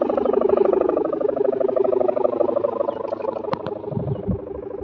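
The 4.5 m sendaren (hummer bow) on a giant Banyuwangi ram-raman kite droning in the wind: a loud buzzing hum with a fast, even pulse and a slightly sagging pitch. It fades over the last second or two, with two sharp clicks about three and a half seconds in.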